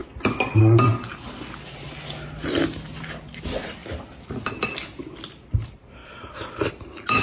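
Metal spoon clinking and scraping against a ceramic soup bowl in a series of separate taps while scooping soup, the loudest clinks near the end.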